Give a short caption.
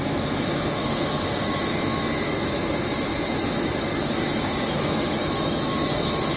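Operating Trane screw-type chiller and its circulating water pumps running steadily: a constant machinery drone with a steady high-pitched whine on top.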